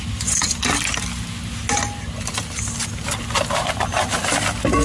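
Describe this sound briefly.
Stainless steel bowl scooping potting soil from a plastic bag and tipping it into plastic pails: scattered scrapes, clinks, bag rustles and soil pattering, over a steady low hum.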